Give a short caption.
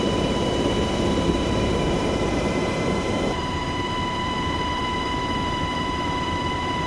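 Cabin noise inside a Black Hawk helicopter in flight: a steady, loud rush of rotor and engine noise with a high, constant whine. The sound shifts abruptly in level and tone several times.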